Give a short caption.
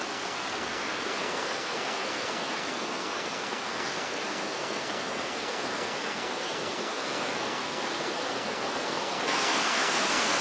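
Rocky mountain river rushing over boulders in a steady roar of water.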